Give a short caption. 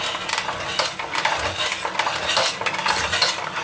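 Electric hand mixer's beaters whisking cream into chocolate pudding in a stainless steel pot.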